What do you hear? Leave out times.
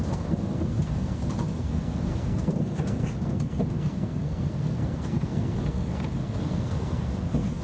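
Tractor-hauled road train driving along, a steady low engine rumble with road noise, heard from aboard one of its carriages.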